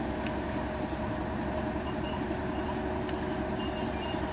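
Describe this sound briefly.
Class 37 diesel locomotive's English Electric V12 engine running steadily.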